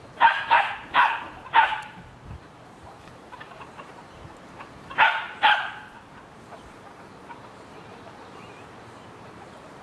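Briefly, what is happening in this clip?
Roosters crowing.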